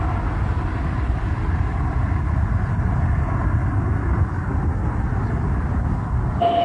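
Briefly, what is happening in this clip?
MiG-25 jet engines: a steady low jet rumble from the aircraft at a distance.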